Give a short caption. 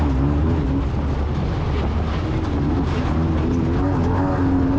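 A vehicle driving, its engine and road noise making a steady, heavy low rumble.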